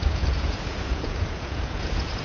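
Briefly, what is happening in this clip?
Muffled underwater stream sound from a camera on the gravel bed as spawning sockeye salmon thrash beside it: an uneven low rumble of moving water with irregular bumps.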